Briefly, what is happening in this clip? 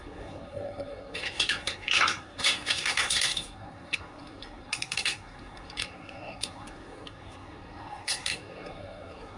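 Miniature plastic and steel toy kitchen pieces being handled and set down on a tabletop: scattered sharp clicks and taps.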